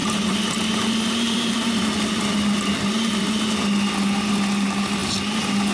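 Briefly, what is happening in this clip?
Vintage Vitamix 3600/4000 stainless-steel blender running on high speed, liquefying a thick smoothie.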